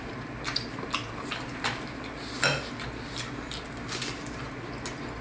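Scattered light clicks and taps of chopsticks against ceramic soup bowls, with chewing of fried dough sticks; one sharper clink a little before the middle.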